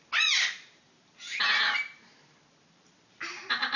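High-pitched squeals from a person's voice: a short one that rises and falls in pitch about half a second in, a second just before two seconds, then lower voice sounds near the end.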